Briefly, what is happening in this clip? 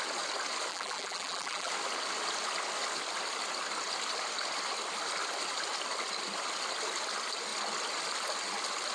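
Fast, shallow mountain stream rushing and splashing over rocks, a steady bright babble.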